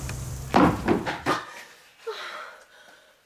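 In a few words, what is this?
thud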